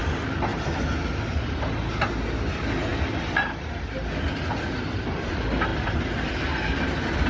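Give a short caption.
Loaded iron-ore gondola wagons rolling past: a steady low rumble with irregular clicks and clacks of the wheels over the rail joints.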